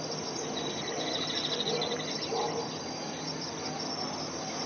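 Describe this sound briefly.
Steady, high-pitched insect chorus like crickets trilling.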